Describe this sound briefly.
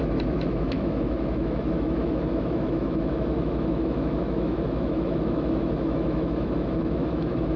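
Steady hum of a fan running.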